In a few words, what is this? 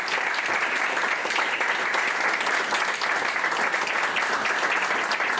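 applause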